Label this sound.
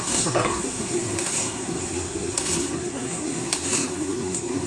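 wok stirring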